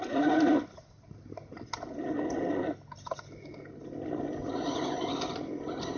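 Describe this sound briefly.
Two 1/10-scale electric RC trucks, a crawler and a basher, driving over river rock: motors and gears whirring in stretches with short pauses, while the tyres crunch and stones click under them.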